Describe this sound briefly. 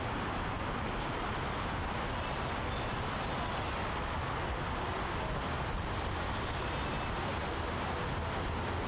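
Steady outdoor background roar, even throughout, with no distinct events standing out.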